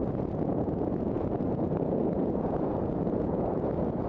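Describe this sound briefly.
Wind rushing over the camera's microphone while skiing downhill at speed, a loud steady roar, with the skis hissing over packed snow underneath it.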